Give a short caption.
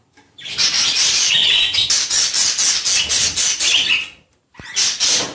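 Budgerigars chattering and warbling in bursts of rapid, high chirps, with short pauses between the bursts.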